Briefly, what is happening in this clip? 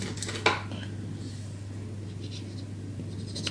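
Soft (dry) pastel stick rubbing and scratching over pastel card in short, faint strokes, over a low steady hum.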